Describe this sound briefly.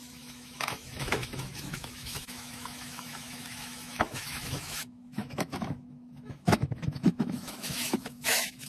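A string of short kitchen sounds.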